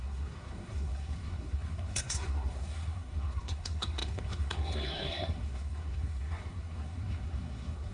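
A baby macaque gives one short call with an arching pitch about halfway through, after a run of light clicks and taps as it pulls at a ceramic plate; a low steady hum runs underneath.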